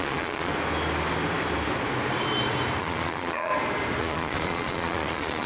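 A steady rushing noise, with one short high yelp from a dog about three seconds in.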